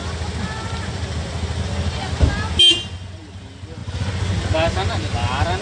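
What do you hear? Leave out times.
A car engine idling close by, a steady low rumble.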